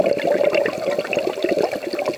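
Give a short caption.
A scuba diver's regulator breathing, heard through an underwater camera.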